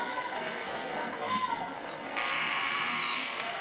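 Gymnasium scoreboard buzzer sounding once, a steady harsh tone lasting about a second and starting a little past halfway, over the chatter of a crowd in the stands.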